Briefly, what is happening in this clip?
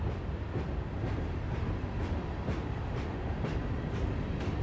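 Freight train of covered hopper cars rolling slowly past at about 10 mph for a speed restriction.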